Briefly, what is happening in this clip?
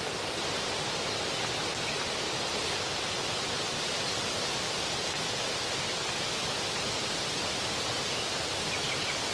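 Steady outdoor hiss of a breeze through the lakeside leaves and over the water, with a few faint ticks.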